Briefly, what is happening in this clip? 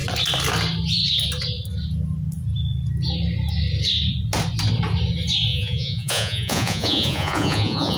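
Birds chirping in short repeated calls over a low steady hum, with a couple of sharp clicks from multimeter test leads being handled and swapped.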